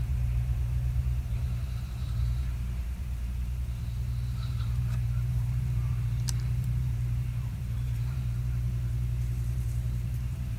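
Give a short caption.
Steady low rumble of machinery from work going on outside, with a couple of faint clicks.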